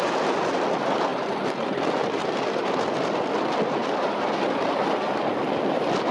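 Squirrel helicopter hovering and working slowly overhead: a steady, unbroken rotor and turbine noise at an even level.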